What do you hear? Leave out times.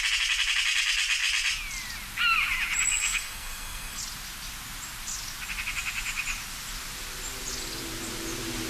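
Nature soundscape of small birds chirping and whistling, with several short buzzy, rasping trills.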